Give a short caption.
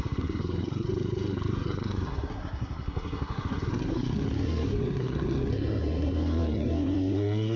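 Hawk 250 dual-sport motorcycle's single-cylinder engine running on the move, revving up and easing off several times.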